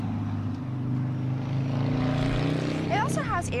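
A steady low engine hum that rises slightly in pitch around the middle, with speech starting near the end.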